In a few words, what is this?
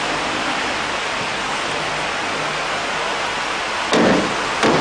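hiss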